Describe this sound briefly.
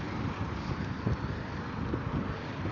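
Steady rush of wind buffeting the microphone, with an irregular low rumble, while moving fast along an asphalt road.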